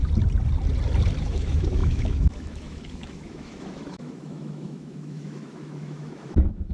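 Shallow river water splashing and sloshing as hands work in it, checking a small fish trap, over a low rumble that stops about two seconds in. A couple of knocks near the end as the camera is handled.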